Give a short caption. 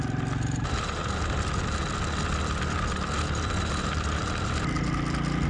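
Motorcycle engine running steadily while riding, heard from on the bike with road and wind noise.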